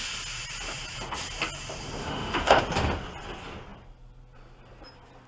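Air-operated sliding doors of a JR 205-series commuter train: a sudden hiss of compressed air, then the doors shutting with a thump about two and a half seconds in. A steady low hum is left afterwards.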